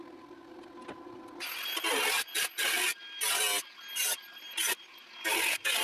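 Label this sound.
angle grinder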